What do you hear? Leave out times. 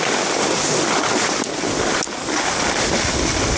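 Skis hissing and scraping over packed snow while skiing downhill, with wind rushing on the microphone.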